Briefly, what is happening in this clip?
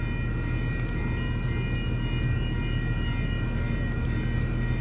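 A train running steadily at close range, giving off a steady high whine of several tones over a low hum, with a few faint ticks.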